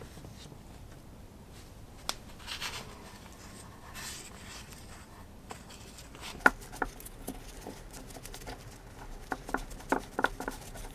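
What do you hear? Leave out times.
Hand-greasing the gear in a drill's metal gearbox housing: soft rustling and rubbing of disposable gloves and grease.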